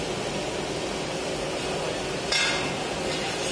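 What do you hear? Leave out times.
Steady mechanical noise from a running gas carburising furnace and its workshop machinery.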